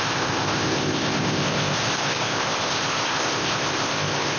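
Heavy rain pouring steadily onto a wet street and pavement, an even, unbroken hiss of downpour.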